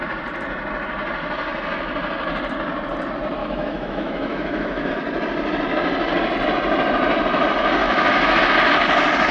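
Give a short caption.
Chinese QJ-class 2-10-2 steam locomotive working upgrade toward the listener, the sound of its exhaust and train growing steadily louder.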